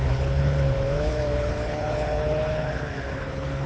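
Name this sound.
snowmobile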